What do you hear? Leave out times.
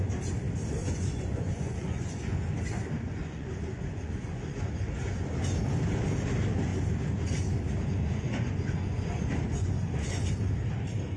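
A long goods train of open freight wagons rolling past: a loud, steady rumble of steel wheels on rail with an irregular clatter of wheels over the joints.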